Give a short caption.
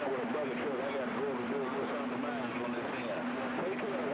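CB radio receiving many distant skip stations at once on the 11-metre band: garbled, overlapping voices through the radio's speaker, with drawn-out heterodyne tones from clashing carriers.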